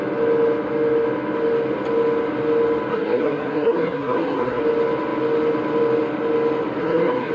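380-volt electric motors and gearboxes of a brick-making machine's twin-shaft paddle mixer running with the trough empty. It makes a steady hum of several tones, one of which swells and fades about twice a second.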